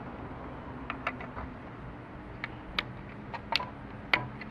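Irregular light clicks and taps as wire connectors and plastic parts are handled and fitted inside the open plastic handle housing of a Ryobi 10-inch miter saw, about eight in all.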